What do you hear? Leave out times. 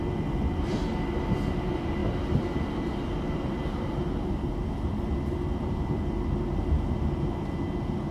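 Inside a Bombardier Class 378 electric multiple unit running between stations: a steady rumble of the wheels on the rail, with a constant high whine and a few faint clicks.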